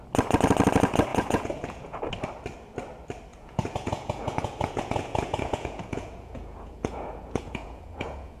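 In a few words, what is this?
paintball marker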